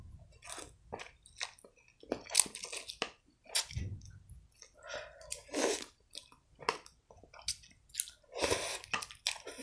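Close-up eating sounds of instant tom yum cup noodles: noodles slurped off chopsticks and chewed, with wet mouth clicks and smacks. The sounds come in short uneven bursts, a few of them longer slurps.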